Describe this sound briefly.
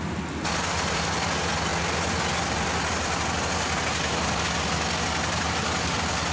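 Kubota combine harvester running while it cuts and threshes rice: a steady diesel engine drone with a hiss of threshing and cutting noise over it, louder in some stretches than others.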